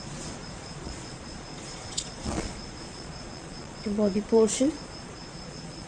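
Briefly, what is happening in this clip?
A cricket chirping in a steady, fast pulsing trill.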